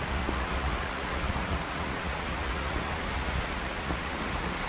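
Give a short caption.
Strong wind rushing through forest trees: a steady noise of wind in leaves and branches.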